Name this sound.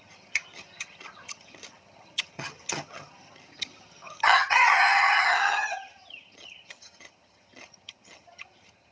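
rooster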